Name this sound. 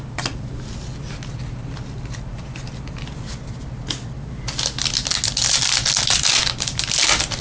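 foil wrapper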